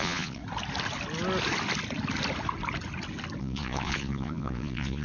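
Steady outdoor rushing noise of flowing floodwater and wind, with a faint voice briefly about one and a half seconds in.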